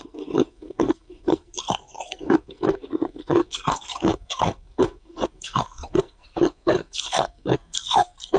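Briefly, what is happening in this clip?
A person biting and chewing hard, clear ice cubes: a rapid, irregular run of sharp cracks and crunches, close to a clip-on microphone.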